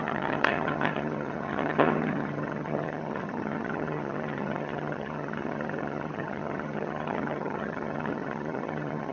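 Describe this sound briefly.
Surface ski lift running at its bullwheel station, a steady mechanical hum.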